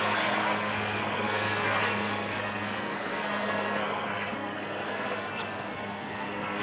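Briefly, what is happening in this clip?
Helicopter rotor and engine running steadily overhead.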